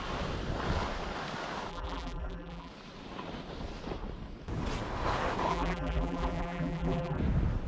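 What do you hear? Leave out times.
Wind rushing over the microphone of a skier's camera during a powder descent, with the hiss of skis moving through snow.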